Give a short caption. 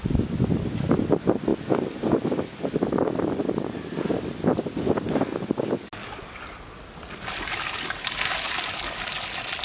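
Water pouring and dribbling back into a pot as a large perforated skimmer full of rice is lifted out and drained, with splashing as the rice is tipped into the biryani pot.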